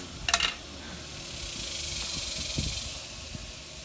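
A brief sharp sound about half a second in, then a soft hiss that swells and fades over about two seconds.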